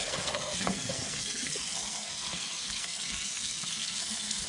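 Tap water running steadily into a stainless steel sink, splashing over a plastic cup and a palette as paintbrushes are rinsed clean, with a few light knocks of the cup and brushes.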